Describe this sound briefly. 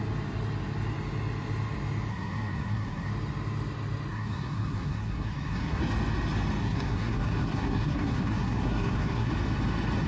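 Bizon Z056 Super combine harvester running steadily under load while harvesting grain, the drone of its SW-400 six-cylinder diesel engine mixed with the noise of the threshing machinery.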